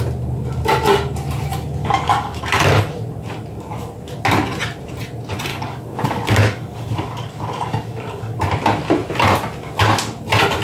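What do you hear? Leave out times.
Irregular knocks, taps and clatters of craft tools being handled and moved about while a paper punch is fetched, a dozen or more separate knocks spread through.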